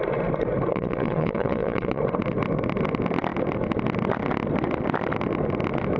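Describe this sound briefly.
Continuous rattling, rushing ride noise from a GT Force Carbon mountain bike descending a rocky dirt trail at speed, picked up by a camera mounted on the rider's helmet: the bike and mount shaking over the ground, tyres on dirt, and wind on the microphone.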